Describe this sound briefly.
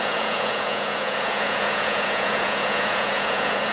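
Hair dryer running steadily: an even rushing blow of air with a steady low hum under it.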